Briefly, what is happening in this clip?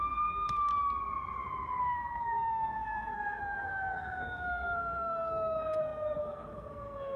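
Emergency vehicle siren wailing.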